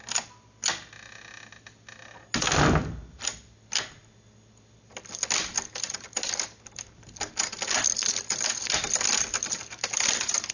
Sound effects > Objects / House appliances
PORTA - DOOR - FORTE - HARD - HINGE - DOBRADICA - CHAVE - KEY - TRINCO - BATIDA - HIT - IMPACT - 3
porta - door - forte - hard - hinge - dobradiça - chave - key - trinco - batida - hit - impact
door, close, lock